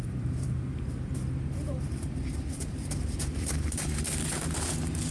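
Low, steady engine rumble with a few faint clicks around the middle.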